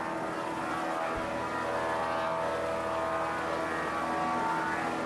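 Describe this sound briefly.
Grizzly G5851 24-inch 5 HP thickness planer running on freshly replaced sharp blades while feeding a board through. It holds a steady whine over the hiss of the cut, and the chips blow out of the chute.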